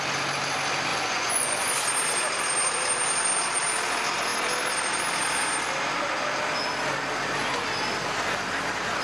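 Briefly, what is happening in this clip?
Military Humvees and a military cargo truck driving slowly past in a parade, engines running steadily, over the continuous chatter of a sidewalk crowd.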